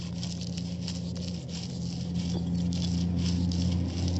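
Cylindrical stone roller of an ammi grinding stone being worked back and forth over chilli, tamarind and fried curry leaf paste on the stone slab: stone scraping on stone with a quick, irregular patter of small crunches as the coarse mixture is ground. A steady low hum runs underneath.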